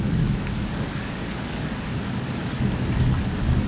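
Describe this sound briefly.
Steady rain falling on a corrugated roof.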